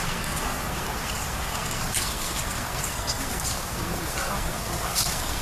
Thabor - St Hélier, Rennes, France - Oiseaux sur la pelouse
On entend des cloches. Des oiseaux picorent sur la pelouse. Les oiseaux s'envolent.